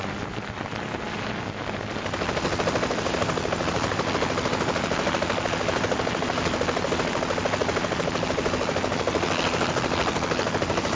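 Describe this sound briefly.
Quadcopter drone's motors and propellers humming steadily in flight, heard from the drone's own onboard camera.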